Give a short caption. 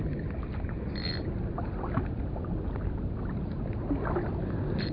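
Steady wind and water noise along a harbour wall.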